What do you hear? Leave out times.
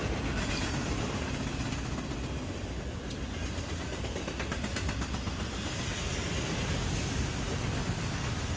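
Freight train of double-stack container well cars rolling past: a steady rumble and clatter of steel wheels on the rails, with faint high wheel squeals now and then.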